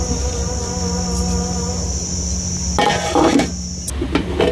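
A metal plate set as a lid on a large aluminium cooking pot clanks sharply twice, about two and a half seconds in, followed by a few lighter knocks. A steady high-pitched buzz runs beneath it until about three and a half seconds in.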